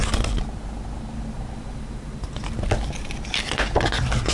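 Pages of a glossy paper CD booklet being handled and flipped: a brief rustle at the start, then a longer stretch of paper rustling and crinkling from about halfway, with a few sharp taps.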